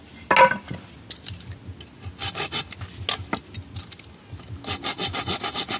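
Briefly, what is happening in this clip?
A hand tool rasping against wood in long runs of quick, even strokes, the sound of sawing or scraping timber.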